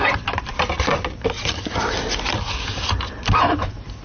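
Cardstock being handled in a paper trimmer: paper rustling with a string of sharp clicks and knocks from the trimmer as the card is set against it and the cutter is worked, one louder knock near the end.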